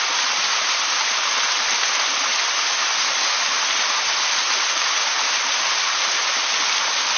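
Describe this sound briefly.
Valley stream flowing steadily: an even rush of running water that does not change.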